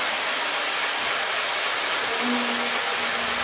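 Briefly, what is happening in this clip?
Bongioanni Artiglio CGH 1000 log band saw cutting through a squared timber on its carriage.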